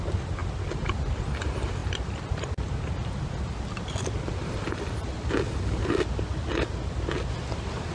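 A person biting and chewing a small piece of food, faint crunches and mouth clicks, with a few louder crunches about five and a half to six and a half seconds in.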